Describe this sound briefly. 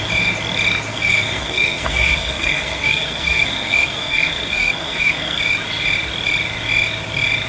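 Frogs calling in a chorus.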